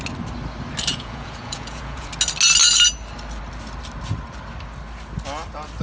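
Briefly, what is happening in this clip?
Steel pipe wrenches working a threaded joint on a BQ double-tube core barrel: a run of metal clicks and clinks as the jaws grip and turn the tube.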